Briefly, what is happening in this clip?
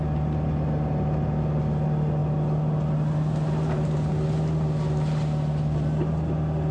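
Kubota mini excavator's diesel engine running steadily at working speed while the arm and bucket dig and dump mud. Under its constant low drone, fainter higher tones rise and fade as the machine moves.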